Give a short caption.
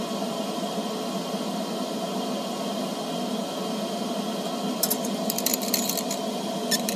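A steady mechanical hum runs throughout.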